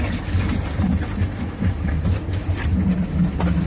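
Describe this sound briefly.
Cardboard box flaps being opened and a styrofoam packing insert handled, giving scattered taps and clicks and a couple of brief scraping rustles, over a low steady rumble.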